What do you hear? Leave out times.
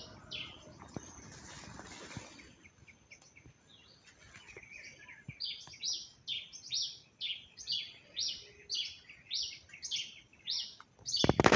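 Wild birds calling.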